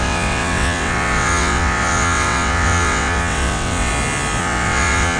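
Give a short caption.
Cordless electric pet clippers running with a steady buzz as they shave a small square of a Scottish Deerhound's coat.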